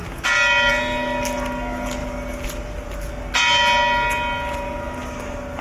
Bugle Call, Rynek, Tarnów, Poland - (668 BI) Hourly Bugle call at Tarnów market square
Binaural recording of an hourly bugle call at market square in Tarnów. Unfortunately it occurred a few minutes earlier than it supposed to.
Recorded with Sound Devices MixPre 6 II and DPA 4560.
województwo małopolskie, Polska, 2 August 2020, 11:57